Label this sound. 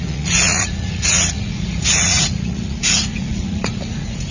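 spray can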